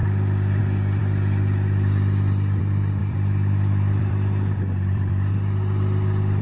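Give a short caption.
Isuzu three-cylinder diesel engine of an Almand TLB-35D backhoe running steadily, with a few brief dips in its note.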